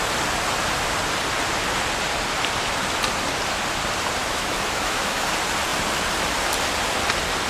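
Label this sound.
river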